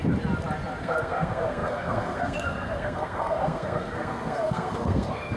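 A horse trotting on grass, its hooves giving a run of dull thuds, with people talking in the background.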